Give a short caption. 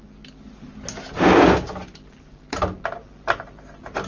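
Hand disassembly of a sheet-metal equipment chassis: a screwdriver turning quarter-turn panel fasteners.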